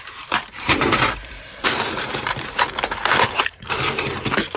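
Clear plastic trays of bagged jewellery being handled and shifted on a table: plastic crinkling and rustling, broken by several sharp clicks and knocks.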